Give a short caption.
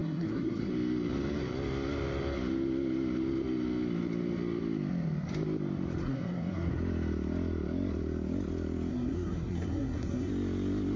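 Motocross bike engine ridden hard on a dirt track, revs climbing and falling over and over as the rider works the throttle and shifts gears.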